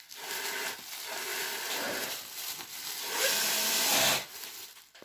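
Thin plastic bag rustling and crinkling as hands untie and pull open its knotted top, loudest for about a second near the end.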